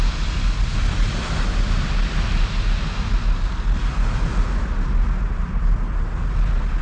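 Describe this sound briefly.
Wind buffeting the microphone in a steady low rumble, with surf breaking on the beach, swelling briefly a few times.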